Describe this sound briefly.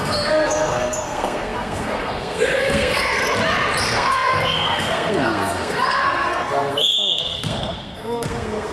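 Basketball dribbled and bouncing on a hardwood gym floor during live play, with short sneaker squeaks and spectators talking and calling out, all echoing in a large gym.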